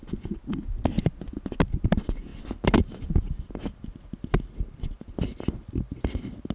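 Handling noise from the camera being picked up and repositioned: an irregular jumble of knocks, clicks and rubbing close to the microphone, with low rumble.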